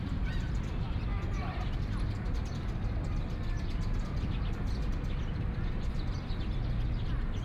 Afternoon sitting in the park, Traffic Sound, Sunny weather
Please turn up the volume a little
Binaural recordings, Sony PCM D100 + Soundman OKM II